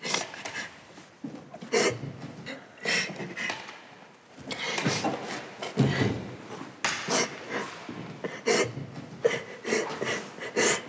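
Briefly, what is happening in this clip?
Heavy breathing and rustling of clothes from two people in a close embrace, broken by many short, irregular bumps and rustles.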